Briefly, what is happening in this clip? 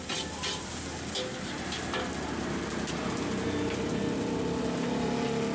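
Fried rice sizzling in a steel wok over a gas burner.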